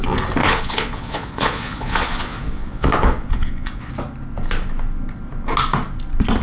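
Hands unwrapping and opening a small white cardboard trading-card box: crinkling and tearing of the wrapper, with a string of light clicks and taps as the box and lid are handled.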